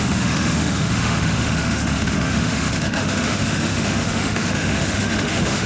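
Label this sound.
aircraft engine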